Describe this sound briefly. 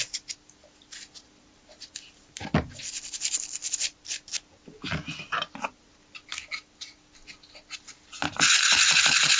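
Wire brush scrubbing the rust-stained metal shell of a vintage hand-cranked pencil sharpener wet with rust remover, in several scrubbing bursts.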